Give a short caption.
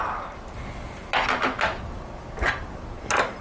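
Metal lathe running with the three-jaw chuck spinning, a steady machine noise with a few high fixed tones.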